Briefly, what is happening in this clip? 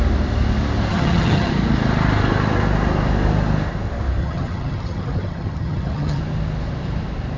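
A motor vehicle passing close by.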